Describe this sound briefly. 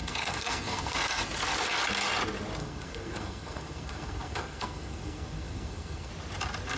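Small metal tools and parts handled on a workbench: scattered light clicks and taps.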